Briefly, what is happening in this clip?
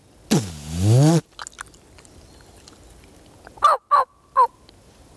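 Turkey spit and drum: a sharp short spit.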